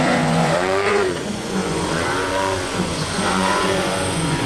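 Large radio-controlled Pitts-style aerobatic biplane's engine and propeller in flight. The pitch rises through a low pass and pull-up, drops sharply just after a second in, then keeps rising and falling with the throttle.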